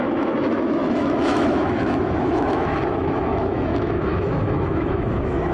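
F-16 fighter jet's engine heard in flight: a steady, deep rushing noise that swells slightly about one and a half seconds in.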